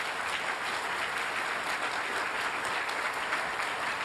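A large audience applauding: dense, steady clapping of many hands.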